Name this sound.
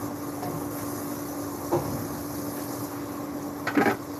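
background hum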